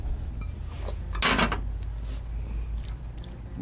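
A metal utensil clanks once against a stainless steel pan about one and a half seconds in, over a low steady hum.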